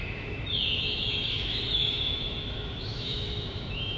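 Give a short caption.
Ambient background noise: high-pitched chirping over a low, steady hum, with the chirping changing abruptly several times.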